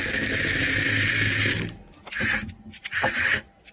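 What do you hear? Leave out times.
Remote-control toy cockroach's small geared motor whirring as it scuttles.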